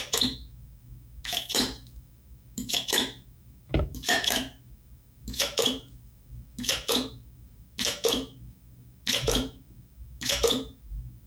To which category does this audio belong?
Sound effects > Objects / House appliances